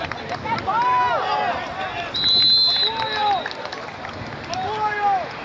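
Spectators shouting across a football field, high-pitched calls in several bursts, with one short steady whistle blast just before the middle, typical of a referee's whistle ending the play.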